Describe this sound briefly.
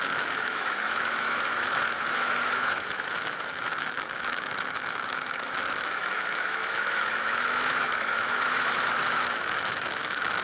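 A 360 winged sprint car's V8 engine at racing speed, heard from the car itself.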